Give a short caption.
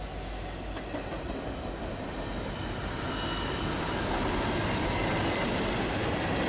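A long freight train rolls past: tank cars, covered hoppers and double-stack container cars rumble along the track.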